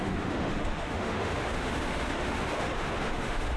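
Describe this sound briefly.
Motorboat engines running at speed with rushing water and wind noise, a steady engine note under the wash.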